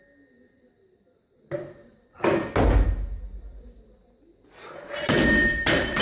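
A 77 kg barbell snatch: a thud and rattle of the plates as the bar is pulled, a heavy stomp of feet as the lifter drops under it, then about five seconds in the loaded bar with bumper plates is dropped on the floor and bounces several times, the metal ringing.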